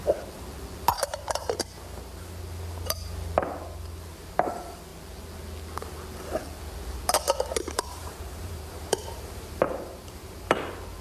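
Metal magician's cups clinking and knocking as they are lifted, stacked and set down in a cups-and-balls routine: a dozen or so sharp clicks, some in quick flurries about half a second in and again midway.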